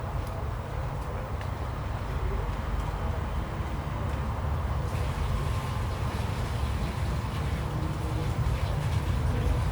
Outside The Church Inn, Prestwich, Manchester - Church Bell/Pub/Rain Prestwich
Outside The Church Inn pub. The church next door strikes 6pm (although how three sets of three rings followed by nine rings signifies 6pm I'm not sure!) Also a very rare, for these parts, an American accent from a passer by can be heard. Pub noise from inside the pub is also heard, it was pouring with rain.